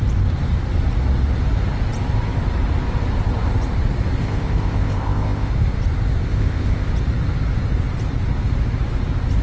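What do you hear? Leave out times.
Road traffic on city streets.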